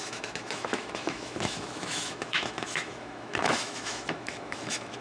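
Paper instruction booklet being handled, its pages turned and smoothed: scattered light paper ticks and brief rustles, with a louder rustle a little past halfway.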